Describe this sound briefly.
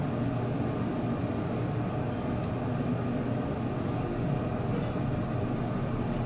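Otis-modernized Montgomery hydraulic elevator travelling, heard from inside the cab: a steady low hum and drone from the running machinery that holds level throughout.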